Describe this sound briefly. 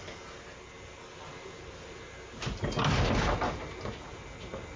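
211 series electric train at a station platform.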